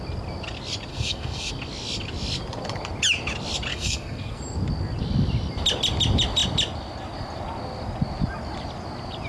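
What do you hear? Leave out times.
Small birds chirping in quick repeated series.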